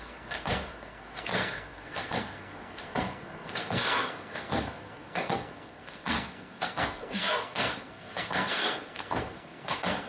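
Two people breathing hard through a set of push-ups, with short breathy exhales every second or two among irregular small clicks and taps.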